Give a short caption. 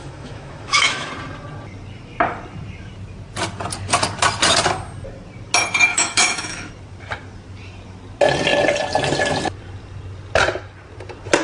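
Steel cutlery and kitchen utensils clinking as they are handled in a utensil holder, in quick clusters.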